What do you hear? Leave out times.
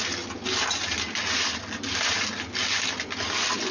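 Crisp fried potato fries tossed by hand in a steel plate: dry rustling and scraping of the fries against the metal in repeated strokes.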